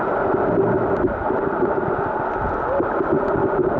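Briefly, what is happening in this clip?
Underwater sound picked up by a camera below the surface: a steady, muffled rushing with a wavering hum running through it.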